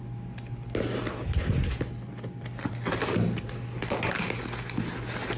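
Pocketknife cutting the packing tape on a cardboard shipping box and hands working the box open: a string of sharp cardboard snaps, clicks and scrapes, the loudest snap about three seconds in.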